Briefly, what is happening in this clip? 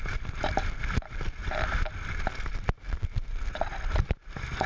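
Wind buffeting the action camera's microphone as a Canyon Torque FRX downhill mountain bike runs fast down a rough dirt trail, with constant rattles and knocks from the bike and its tyres over roots and stones.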